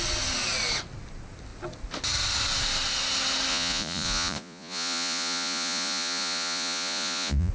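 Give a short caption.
Cordless drill driving decking screws through a plywood gusset into a 2x4 frame.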